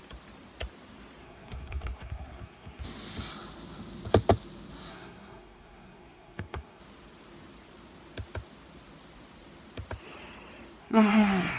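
Soft scattered clicks and crunches of a mouthful of cornstarch being chewed with the mouth closed, with a short hum falling in pitch near the end.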